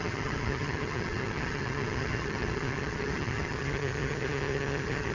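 Jeep Renegade crawling forward at low speed over rough trail, its engine running with a steady low hum and a steady higher whine. One small knock about three and a half seconds in.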